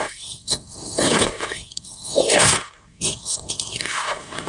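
Nylon fabric and a plastic tarp rustling and crinkling in several short bursts as rolled-up camping gear is unrolled and pulled open by hand.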